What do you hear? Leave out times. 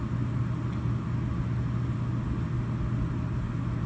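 A steady low hum with faint background noise, unchanging throughout.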